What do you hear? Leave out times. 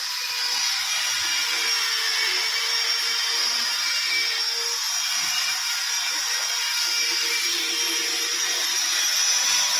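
Electric stone-working power tools running steadily: a constant high hiss over a steady hum.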